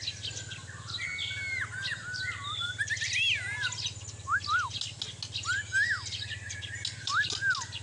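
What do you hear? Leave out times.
White-crowned shama (Bornean murai batu) singing.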